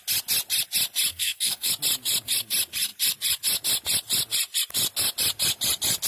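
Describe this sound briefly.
Kingfisher calling.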